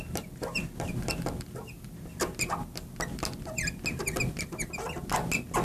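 Marker squeaking and ticking on a glass lightboard as words are written: a quick run of short, high squeaks and light taps.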